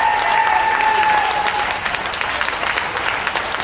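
Audience applauding steadily. Over the first two seconds, long high held cheers rise above the clapping and then fade.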